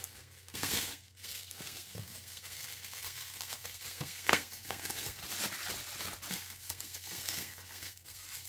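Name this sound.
packaging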